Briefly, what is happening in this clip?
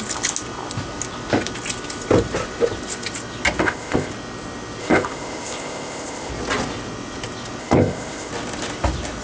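Scattered scrapes and taps of a notched spreader working thickened epoxy filler into a fiberglass boat hull.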